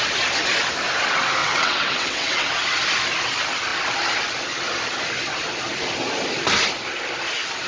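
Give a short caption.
Steady rushing hiss from a self-service dog-wash station.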